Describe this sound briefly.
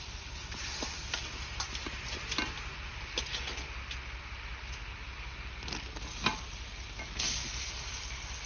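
Sugar syrup bubbling and sizzling in a metal wok while a wooden spatula stirs and scrapes the pan.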